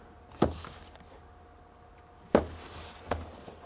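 A cardboard box being handled and turned over in the hands: a few sharp knocks and taps, the loudest about two and a half seconds in, followed by a brief scrape of cardboard.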